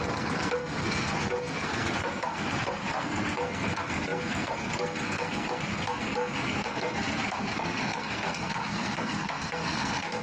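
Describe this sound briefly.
Engine-driven winch at a well being dug, running steadily while it hoists a load on its cable.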